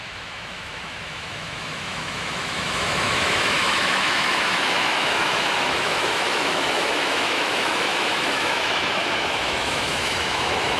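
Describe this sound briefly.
Intermodal container freight train passing at speed.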